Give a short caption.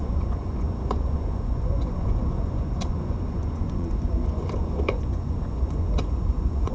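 A cat eating.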